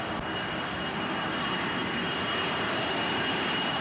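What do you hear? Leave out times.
Airbus A310-203 on final approach with its gear down: its two General Electric CF6-80A3 turbofans give steady jet noise with a high whine.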